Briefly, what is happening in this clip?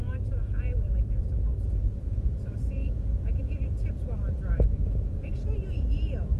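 Steady low road and engine rumble inside a moving car's cabin, with a woman talking over it throughout.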